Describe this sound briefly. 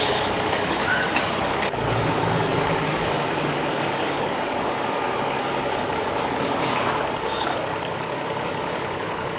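Kobelco mini excavator's diesel engine running steadily.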